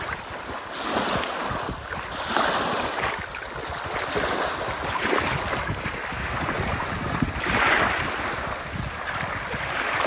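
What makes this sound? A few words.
lake waves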